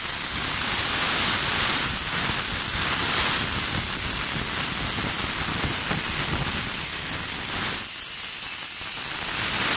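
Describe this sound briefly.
Compressed gas hissing loudly and steadily through the hose and valve of a large steel cylinder fitted with a pressure gauge, starting as the valve is opened.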